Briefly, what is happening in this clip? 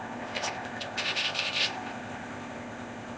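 Circular sawmill blade cutting through a log, a loud, hissing rasp, over the steady hum of the engine that drives the mill.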